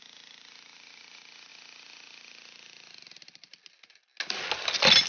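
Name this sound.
jackhammer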